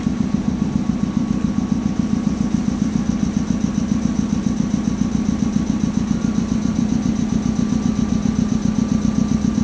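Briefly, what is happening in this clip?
Air compressor of a standing Choshi Electric Railway railcar running with a loud, rapid, steady throb.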